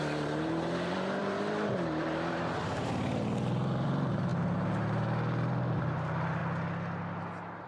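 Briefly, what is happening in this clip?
Several Mercedes-AMG cars accelerating away one after another, including the AMG GT R's twin-turbo V8, their engine notes climbing under acceleration and dropping back at gear changes, with a few sharp cracks.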